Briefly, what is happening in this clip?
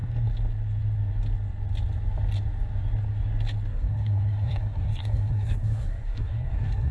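Four-wheel-drive vehicle's engine running steadily in a low gear as it drives slowly over a rough, dry gravel track, with frequent light clicks and rattles throughout.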